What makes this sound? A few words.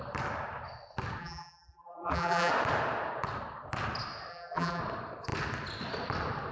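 thuds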